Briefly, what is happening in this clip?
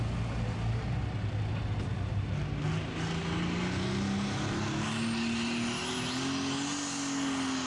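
Hot farm class pulling tractor's diesel engine working hard under load during a pull.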